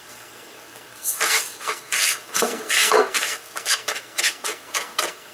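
A silicone spatula scraping brown sugar from a bowl and spreading it across a non-stick frying pan: a quick series of short, gritty scraping strokes that start about a second in and stop about a second before the end.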